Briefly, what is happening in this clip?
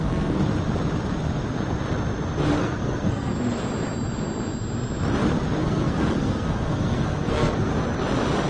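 A radio-controlled model motor glider's motor and propeller running in flight, heard from on board with wind rushing over the microphone.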